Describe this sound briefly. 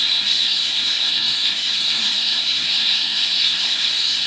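Air ambulance helicopter running on the ground: turbine engines and rotor make a loud, steady high-pitched hiss that holds the same pitch throughout.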